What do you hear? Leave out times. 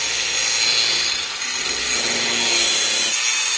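Makita angle grinder with a cutoff wheel cutting through a steel cap screw to shorten it: a steady high whine with a grinding rasp.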